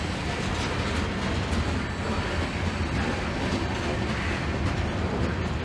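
Covered hopper cars of a loaded grain freight train rolling past, a steady rumble of steel wheels on rail.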